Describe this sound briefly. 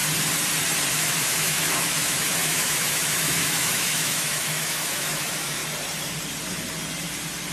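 Stainless-steel rotary drum washer running: water hissing from the spray nozzles inside the turning perforated drum over a steady motor hum.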